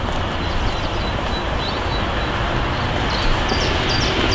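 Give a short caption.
Outdoor ambience.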